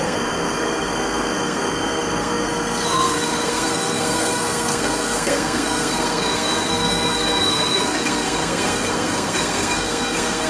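Machining centre drilling 1.4301 (304) stainless steel with a WIDIA TOP DRILL S+ 12×D solid carbide drill, coolant spraying through the drill tip: a steady mechanical hum with hiss and several steady tones. A high steady whine and more hiss join about three seconds in, as the drill enters the cut.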